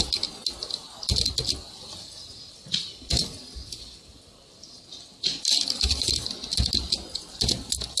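Typing on a computer keyboard: short bursts of keystrokes, with the longest run of rapid clicks about halfway through.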